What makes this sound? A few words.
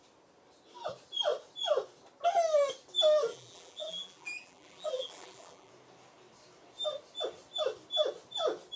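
dog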